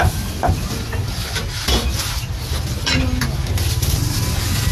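A heavy cleaver chops roasted meat on a thick wooden chopping block: four sharp, unevenly spaced chops. The last, about three seconds in, is louder and rings briefly. A steady low background hum runs underneath.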